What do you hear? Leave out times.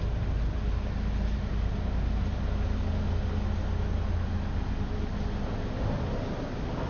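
A motor vehicle's engine running close by.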